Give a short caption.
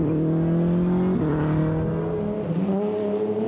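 Rally cars driven hard on a tarmac stage, several in turn: engines rev high, drop back at gear changes and lift-offs, and climb again, over and over.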